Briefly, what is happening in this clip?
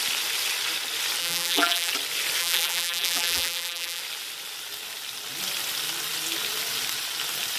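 Lote fish (Bombay duck) pieces sizzling hard as they fry in hot mustard oil in a wok, the soft, watery fish still giving off moisture into the oil.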